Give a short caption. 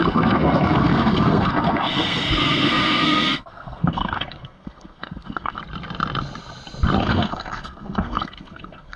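Scuba diver breathing through a regulator underwater.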